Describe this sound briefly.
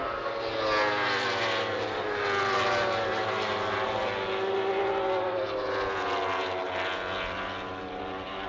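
A pack of World Superbike racing motorcycles going past at high revs, their engine notes sweeping up and down in pitch as they pass.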